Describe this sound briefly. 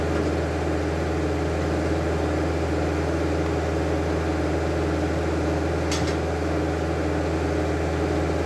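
Engine driving an antique Belsaw circle sawmill, running at a steady speed.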